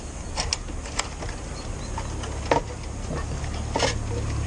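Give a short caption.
Scattered light clicks and knocks of hand work on a sailing-boat mast and its bolted-on timber jig.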